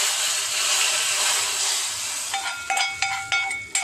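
Hot tempering oil with red chilli poured into a pot of moong dal nimona, sizzling sharply the moment it hits and then slowly dying down. From about two and a half seconds in, a steel spoon scrapes and knocks against the small frying pan with several ringing clinks.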